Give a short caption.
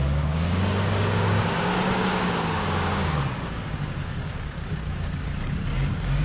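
Modified off-road jeep's engine being driven hard, its revs rising and falling several times.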